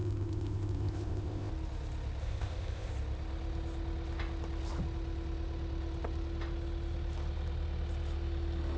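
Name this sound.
skid steer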